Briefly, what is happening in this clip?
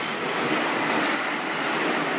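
Long container freight train passing, its wagons' wheels clattering rhythmically over the rail joints.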